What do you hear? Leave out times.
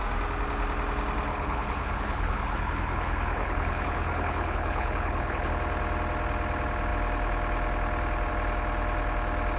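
Wheel loader's diesel engine running under load as its hydraulics lift a steel dump-truck bed on the forks.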